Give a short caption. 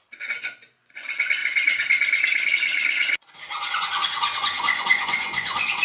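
Hacksaw cutting the rusty steel of an old hatchet's handle clamped in a vise. A few scattered clicks of handling come first.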